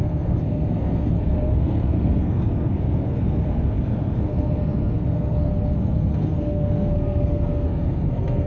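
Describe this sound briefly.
Heavy truck's diesel engine and road noise heard inside the cab while cruising at steady highway speed: a constant low rumble with a steady drone.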